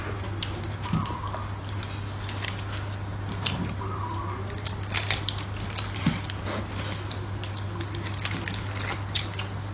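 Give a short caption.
Eating sounds: forks and spoons clicking and scraping on plates and a glass bowl.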